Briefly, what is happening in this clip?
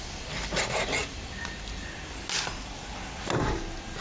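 Knife and cleaver chopping and cutting raw nutria meat on a wooden cutting board: irregular chops, several landing as heavy thuds, mixed with lighter knocks of the blade on the wood.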